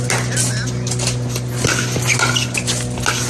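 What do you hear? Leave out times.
Pickleball paddles striking a hard plastic pickleball in a rally.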